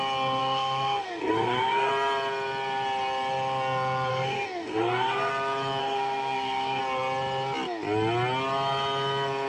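Home-built two-stroke chainsaw modelled on the Stihl 070, running at high revs while ripping a medang log lengthwise into boards. The engine note dips briefly and recovers three times as the chain loads in the cut.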